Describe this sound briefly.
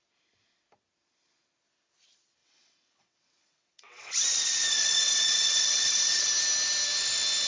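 Handheld router with a 3/4-inch straight bit cutting a dado for T-track in plywood.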